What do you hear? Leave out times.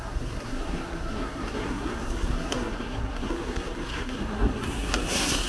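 Wind noise on the microphone and road noise while riding a bicycle along city streets.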